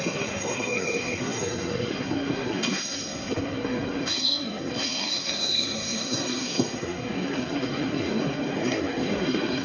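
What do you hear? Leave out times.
Freight train cars rolling past with a steady rumble of wheels on rail, broken several times by short bouts of high-pitched wheel squeal.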